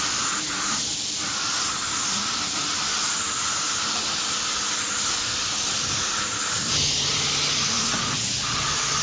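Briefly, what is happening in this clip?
Air-fed gravity-feed paint spray gun hissing steadily as it sprays paint onto the truck's panels, with brief breaks between passes.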